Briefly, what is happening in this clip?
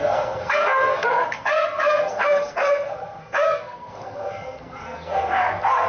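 Several dogs barking and yipping in shelter kennels.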